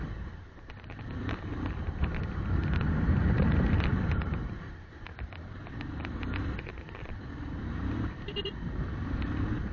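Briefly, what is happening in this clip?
Motorcycle engine and road rumble heard on the bike-mounted camera while riding.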